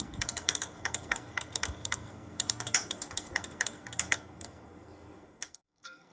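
A spoon stirring a thick yogurt mixture in a glass bowl, tapping and clicking rapidly and irregularly against the glass. The clicking stops about a second before the end.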